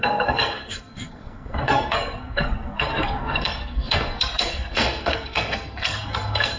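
A 1-ton hydraulic engine crane being jacked by its hand pump lever: a run of metallic clicks and clanks, about two or three a second, uneven in spacing.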